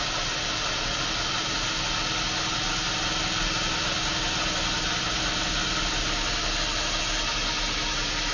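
Belt grinder running a fine 15-micron (about 1200-grit) abrasive belt while a knife blade held in a clamp jig is ground against it. The sound is a steady motor hum with an even hiss from the belt and the steel.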